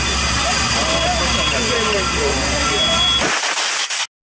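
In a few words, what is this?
grease gun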